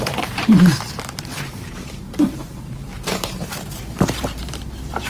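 Paper rustling and light knocks as the pages of a picture book are handled and turned, with a brief low voice sound about half a second in.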